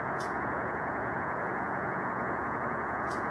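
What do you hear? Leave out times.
Steady, muffled static hiss like an untuned radio, unchanging throughout, with a few faint clicks.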